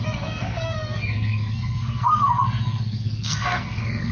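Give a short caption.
Zebra dove (perkutut) cooing.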